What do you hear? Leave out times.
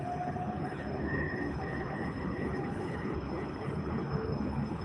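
Jerusalem Light Rail tram running between stops, heard from inside the car: a steady rumble of wheels on rails.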